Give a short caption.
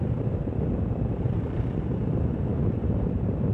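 Suzuki GS500F parallel-twin motorcycle engine running under way, with steady wind noise buffeting a helmet-mounted microphone.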